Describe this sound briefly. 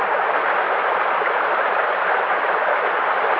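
Small rocky brook running over a low cascade of stones: a steady, unbroken rush of water.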